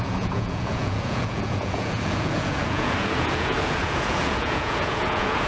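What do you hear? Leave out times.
DB Class 143 electric locomotive and its x-Wagen coaches pulling into the station.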